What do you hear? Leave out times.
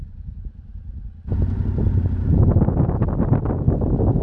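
Yamaha Ténéré 700's 689 cc parallel-twin engine running under way on a dirt track.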